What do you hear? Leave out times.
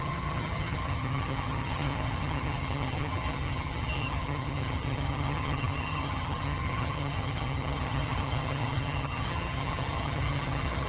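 Motorcycle riding at speed: a loud rush of wind on the microphone over a steady engine note that steps up and down in pitch a few times as the throttle changes.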